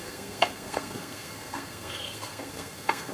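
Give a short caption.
Wooden spatula knocking and scraping against a nonstick kadai while stirring milk powder roasting in ghee.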